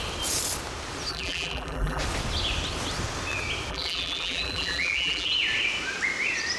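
Outdoor ambience with birds singing: a run of short whistled notes, some sliding or stepping down in pitch, over a low steady hiss. A brief rustle about half a second in.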